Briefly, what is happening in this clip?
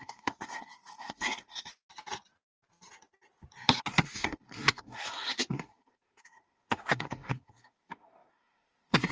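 Handling noise from a webcam being picked up and repositioned over a desk.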